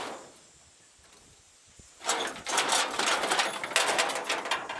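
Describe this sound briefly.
Crumpled sheet-metal hood of a demolition-derby Chevy truck being wrestled open: loose, rattling clanks and scraping of bent metal in four bursts with short pauses between.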